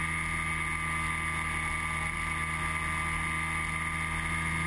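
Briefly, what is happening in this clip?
Microlight trike engine and propeller running steadily in cruise, a constant drone.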